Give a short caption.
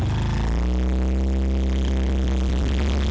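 Engine of a moving two-wheeler running under heavy wind rush on the microphone.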